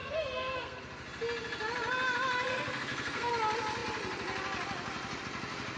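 A woman singing solo into a handheld microphone, holding long notes that slide and waver in pitch. Under the voice runs a steady, low, evenly pulsing engine-like rumble.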